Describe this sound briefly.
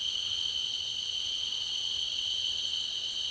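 A chorus of crickets trilling in one steady, high, unbroken tone over a faint low hum.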